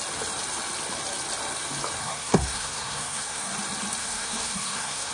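Tap running steadily into a sink, with a single knock a little under two and a half seconds in.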